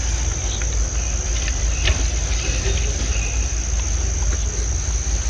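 Insects chirping in a steady, high-pitched drone, over a low rumble.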